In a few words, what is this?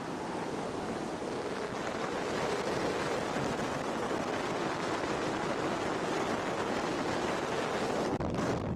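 wind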